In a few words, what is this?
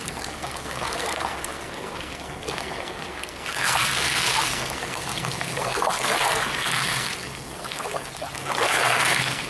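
ocean waves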